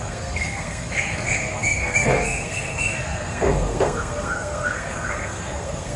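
Birds chirping and calling over steady outdoor background noise, with two short louder calls about two and three and a half seconds in.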